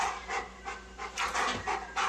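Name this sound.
dog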